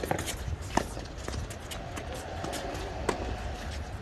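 Tennis ball being hit back and forth on a hard court: sharp pops of racket strikes and bounces, a few of them spaced about a second apart, with players' footsteps and a faint voice talking in the background.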